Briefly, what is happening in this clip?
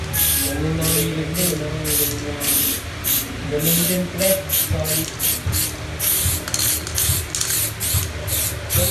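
Aerosol spray paint can hissing as paint goes onto a wall.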